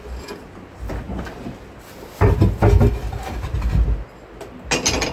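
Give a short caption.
Kiln shelf being lifted out of an electric kiln: ceramic clunks and scrapes.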